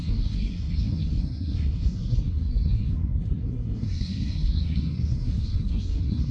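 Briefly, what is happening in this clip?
Small birds chirping and twittering continuously over a steady low outdoor rumble.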